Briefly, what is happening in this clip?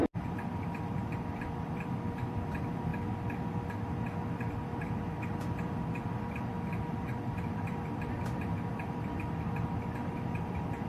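Class 92 electric locomotive standing at the head of a sleeper train, its equipment giving a steady hum with a constant mid-pitched tone and a quick, regular light ticking.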